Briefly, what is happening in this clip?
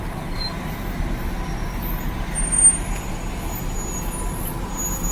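Street traffic: a steady rumble of car engines idling and moving in dense, slow taxi traffic, with a couple of brief louder moments late on.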